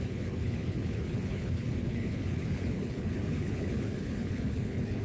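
Combine harvester running steadily while harvesting dry corn, an even low drone of engine and threshing machinery heard from inside the cab.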